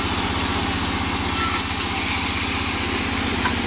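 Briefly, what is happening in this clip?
Large vertical band saw running steadily and ripping a teak plank, a constant motor hum under the hiss of the blade in the wood, with a few short knocks of the board.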